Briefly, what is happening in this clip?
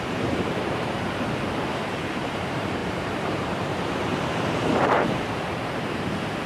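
Steady rushing noise of wind buffeting an airborne kite camera's microphone, mixed with the wash of breaking surf below.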